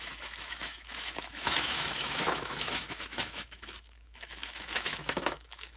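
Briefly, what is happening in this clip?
A plastic zip-lock bag full of Lego Technic pieces crinkling as it is handled, opened and shaken, with the loose plastic parts rattling inside.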